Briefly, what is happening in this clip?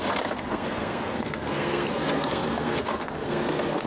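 Indistinct, muffled voices of officers over steady roadside engine and wind noise on a police microphone, with frequent rustling and knocking.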